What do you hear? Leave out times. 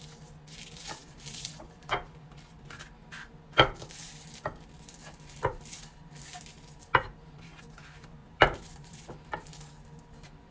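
A wooden rolling pin pressing and rolling a slice of crustless bread flat on an end-grain wooden cutting board.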